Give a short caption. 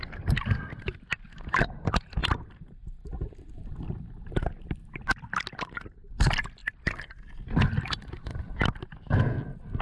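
Water gurgling and sloshing against an underwater camera housing, with frequent sharp clicks and knocks.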